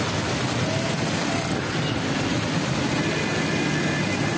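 Heavy monsoon rain pouring down, a steady dense hiss, with road traffic passing through the wet street beneath it.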